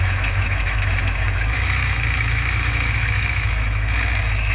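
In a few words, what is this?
race car engine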